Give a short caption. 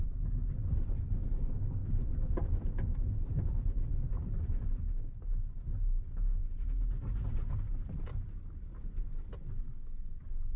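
Heard from inside the cabin, a Maruti Suzuki Ignis crawls in first gear over a rocky, broken road: a steady low rumble of engine and tyres, with frequent knocks and rattles as the car jolts over stones.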